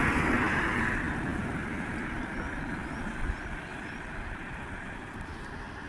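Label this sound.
vehicle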